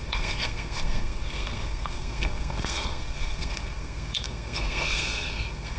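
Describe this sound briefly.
A Sergey Belov whittling knife slicing into basswood in short carving cuts: brief scraping shaves and a few sharp clicks as the blade bites and small chips come away, spaced irregularly.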